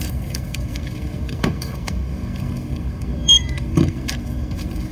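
Handheld barcode scanner at a store checkout giving one short beep as a receipt barcode is scanned, with a couple of light knocks on the counter around it over a steady low hum.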